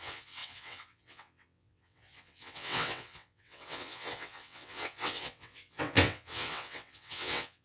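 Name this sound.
plastic bag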